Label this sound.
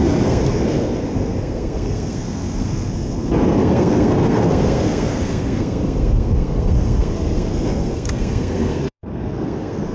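ocean surf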